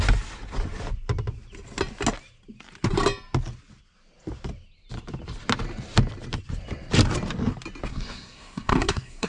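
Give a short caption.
Camp cookware being rummaged through in plastic storage bins: irregular thunks and clinks as metal pots, cups and plastic lids are lifted and set down.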